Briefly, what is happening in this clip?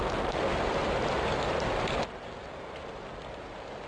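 Steady rain falling, a dense hiss with a few sharper individual drops.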